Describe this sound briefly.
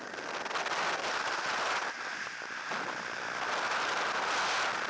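Loud rushing freefall wind buffeting the camera microphone, rising and falling in gusts.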